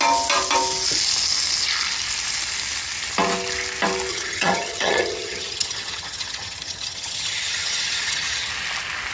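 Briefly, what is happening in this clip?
Butter and eggs sizzling on a hot steel flat-top griddle, a steady hiss. Over it come sharp metallic clacks that ring briefly.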